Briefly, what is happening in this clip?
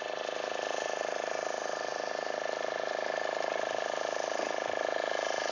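Steady drone of a boat engine running at a constant speed.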